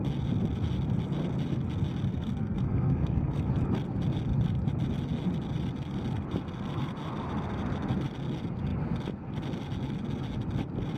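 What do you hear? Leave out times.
Steady rush of wind and road noise from a bicycle ridden along a road, with motor traffic in the mix.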